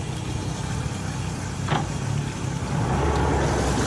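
Twin outboard motors running at low speed, their low rumble growing louder about three seconds in. A single sharp knock about two seconds in.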